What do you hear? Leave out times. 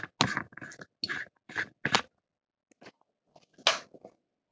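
Rifle cartridges pressed one at a time into a magazine by hand.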